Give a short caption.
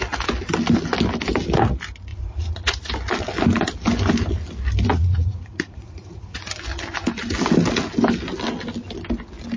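Hands crushing and crumbling blocks of dyed, reformed gym chalk: irregular crunching and crackling, with crumbs and powder pattering down into a plastic tub.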